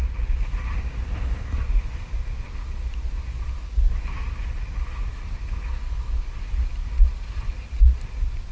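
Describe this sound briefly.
Wind buffeting the microphone of an action camera mounted on a kite control bar: a steady low rumble with irregular sharper thumps.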